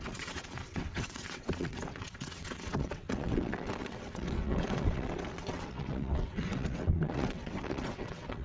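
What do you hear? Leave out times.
Blocks of gym chalk crunching and crumbling as they are crushed by hand, a dense run of crackles. Later the loose chalk powder is pressed and rubbed under the palms.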